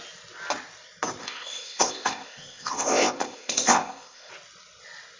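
A spoon clinking and scraping against a metal kadhai while stirring rose petals in water: a string of sharp knocks, busiest in the first four seconds, with a short scrape about three seconds in.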